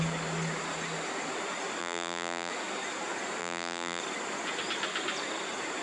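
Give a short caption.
Tropical rainforest insects calling: a steady high hiss and constant high drone.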